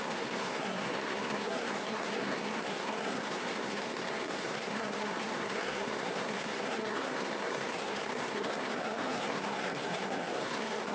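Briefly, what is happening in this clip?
200-gram Mic King hand-held firework fountains burning with a steady hiss.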